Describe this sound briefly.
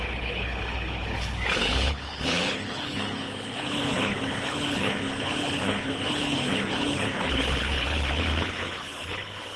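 Diesel engine of a bobtail semi-truck tractor drag racing.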